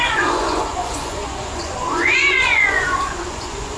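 Pet monkey calling in drawn-out, meow-like calls: the tail of one call at the very start, then one long call about two seconds in that rises and then falls in pitch.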